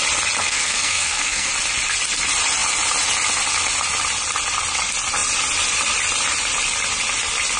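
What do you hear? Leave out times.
Pangas catfish steaks frying in hot oil in an iron wok. A few light clicks and taps come first.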